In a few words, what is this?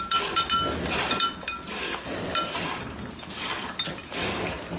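milking pail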